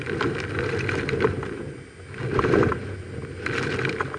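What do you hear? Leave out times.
Hurricane-force wind and driving rain.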